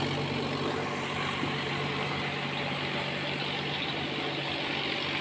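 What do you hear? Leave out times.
Kartar 50 hp tractor's diesel engine running steadily under load, driving an 8-foot rotavator through the soil.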